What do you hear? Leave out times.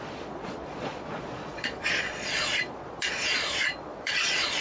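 A flat metal file is drawn by hand along the steel edge of a Collins double-bit axe head.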